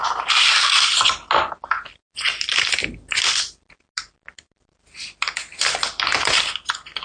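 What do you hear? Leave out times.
Paper and cardboard rustling and sliding as a phone box's card inserts and a folded warranty booklet are handled, in short bursts with silent gaps between.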